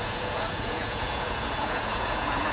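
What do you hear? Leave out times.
HN650R slitter rewinder running, slitting hot stamping foil into 1-inch rolls: a steady mechanical running noise with high whining tones.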